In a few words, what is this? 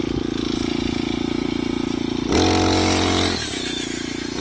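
brush cutter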